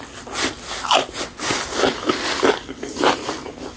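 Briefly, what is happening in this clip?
Close-up biting and chewing of a wrap filled with crunchy, barely blanched potatoes.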